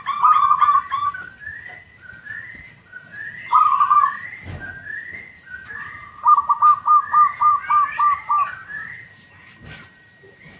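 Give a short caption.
Zebra dove (perkutut) cooing.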